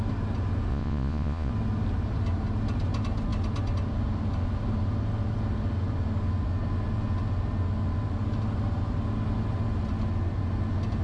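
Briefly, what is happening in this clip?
Caterpillar D7R LGP bulldozer's diesel engine running steadily, heard from inside the cab as the dozer pushes snow.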